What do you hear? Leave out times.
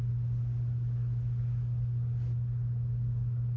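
A steady low hum on one deep tone that does not change, with a few faint ticks over it.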